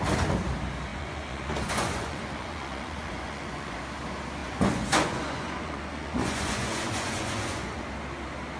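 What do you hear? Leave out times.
Corrugated fin forming machine for transformer tanks running through its cycle: a steady machine hum.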